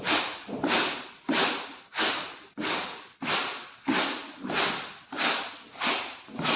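Wheat being winnowed in a woven bamboo winnowing basket (soop). The grain rattles and swishes with each toss at an even beat, about one and a half tosses a second. Each toss starts sharply and fades before the next as the chaff and dust are shaken out.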